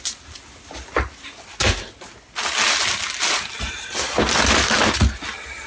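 Plastic packaging bags crinkling and rustling as bagged items are handled and tossed out of a cardboard box, after a sharp knock about one and a half seconds in.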